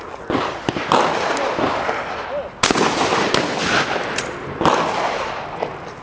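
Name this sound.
shotgun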